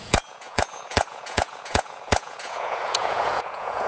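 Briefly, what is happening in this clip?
Walther CCP compact 9mm pistol being fired outdoors in a long string of single shots.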